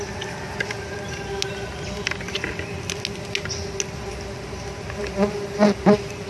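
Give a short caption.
Small stingless bees (Tetragonula laeviceps) buzzing steadily around their opened wooden hive box.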